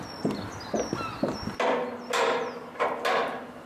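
Footsteps on the planks of a wooden footbridge, about two a second. About two seconds in, three louder footfalls with a ringing tail follow. Faint short chirps sound high above them.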